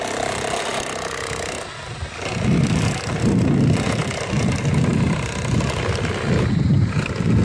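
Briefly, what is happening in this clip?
Radio-controlled Hanomag wheel loader model running: an engine-like drone under a steady hiss.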